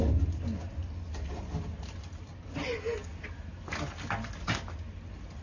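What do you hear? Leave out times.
Handling noise as a painted wooden board is propped against an iron railing.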